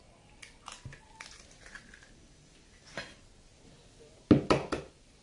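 Scattered light clicks, then a short loud cluster of cracking knocks about four and a half seconds in: eggs being cracked over a mixer bowl of sugar.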